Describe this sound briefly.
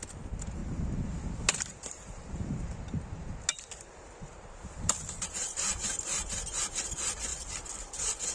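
Hand saw cutting through wood in runs of quick, even back-and-forth strokes, pausing and starting again a few times.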